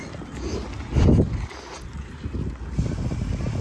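Wind rumbling on the microphone, with one low thump about a second in.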